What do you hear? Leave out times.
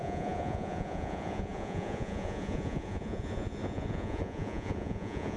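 Go-kart engine running hard on the track, its pitch rising and falling a few times as the kart accelerates and slows.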